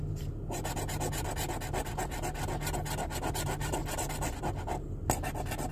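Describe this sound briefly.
A coin scratching the coating off a scratch-off lottery ticket, in quick continuous rubbing strokes.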